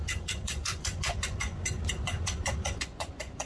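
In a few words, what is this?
egg beating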